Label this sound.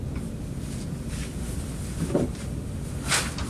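paper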